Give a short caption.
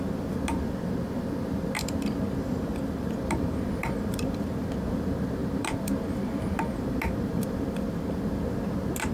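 Irregular small clicks and ticks, about a dozen, from fly-tying tools and fingers handled at a tying vise, over a steady low room hum.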